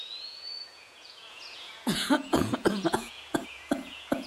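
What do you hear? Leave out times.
Birds chirping and calling.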